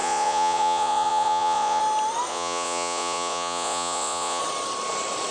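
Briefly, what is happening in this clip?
MOOSOO K17 cordless stick vacuum with a motorized brush head, switched on and run over a rug to pull out ground-in dog fur.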